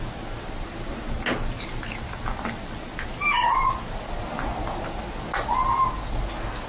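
A kitten gives a faint, short meow about halfway through and a shorter chirp-like call a couple of seconds later, with a couple of sharp faint clicks as it eats from its bowl.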